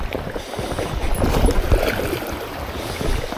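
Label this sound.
river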